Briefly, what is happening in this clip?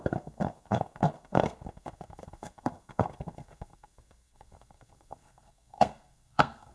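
Hands squeezing and rubbing a slime-filled latex balloon.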